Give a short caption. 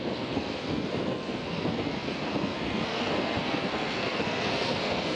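Ocean surf breaking and washing up the sand: a continuous loud rush that swells now and then as waves crash. Gusty wind buffets the microphone throughout.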